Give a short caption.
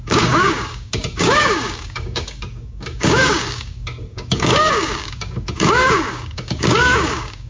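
A 6L90E transmission's front pump squeaks and creaks in the case bore as it is twisted back and forth to work it loose.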